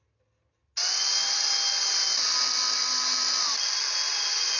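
Cordless drill driving screws through a picture ledge into wall plugs. The motor starts about a second in and runs steadily, its whine shifting in pitch twice as the screw goes in.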